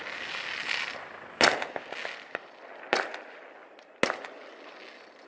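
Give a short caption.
Aerial fireworks bursting.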